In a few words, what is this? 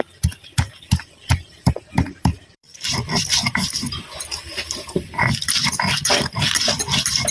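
grinding stone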